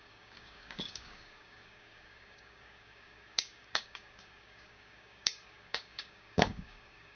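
Sharp clicks and taps of small hand tools, such as flush cutters, handled on a workbench. A loose cluster comes about half a second in, then single sharp clicks spread through the middle, and a duller, heavier knock about six and a half seconds in.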